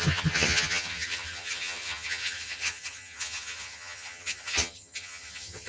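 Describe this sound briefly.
Riding noise from a bicycle on a dirt trail.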